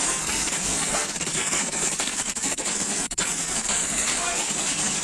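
Tornado wind blowing steadily and loudly against a house, heard from inside, with flying debris. There are a few sharp knocks about three seconds in.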